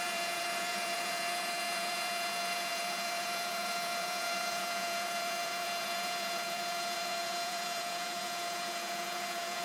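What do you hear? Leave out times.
An electric power tool motor running steadily.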